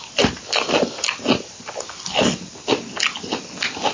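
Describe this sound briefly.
Close-up eating sounds of whole roast chicken eaten by hand: repeated crunching bites and wet chewing, with many sharp irregular crackles.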